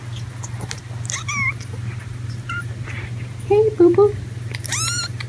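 Persian kittens about four weeks old mewing: a few thin, high mews, the loudest and longest near the end, rising and then falling in pitch.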